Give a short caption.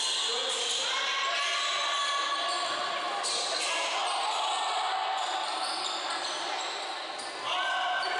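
Basketball game in a sports hall: a ball bouncing on the wooden court amid shouted calls from players and the crowd, echoing in the large hall.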